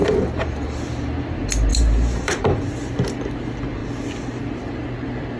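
A few light clicks and taps on a tabletop, in pairs about a second, one and a half and two and a half seconds in, with a soft low bump among them, as small sewing tools, thread and needle are handled.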